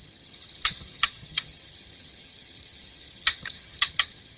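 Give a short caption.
Airsoft gunfire heard as short, sharp snaps.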